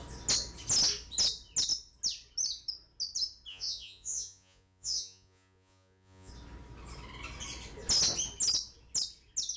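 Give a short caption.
Domestic canary singing.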